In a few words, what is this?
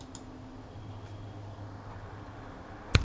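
computer keyboard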